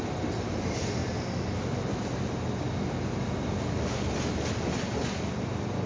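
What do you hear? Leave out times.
Steady rumble and road noise heard inside a moving Metrolink feeder bus.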